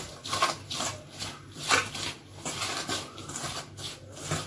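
A hand mixing a dry mix of wheat flour, semolina and gram flour with chopped onion and herbs in a stainless steel bowl: repeated rustling, gritty scrapes, about two strokes a second.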